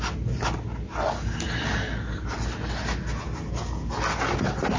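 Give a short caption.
Stiff cardstock being handled and pressed into shape by hand: faint rustling and rubbing of paper, with a few sharper crinkles.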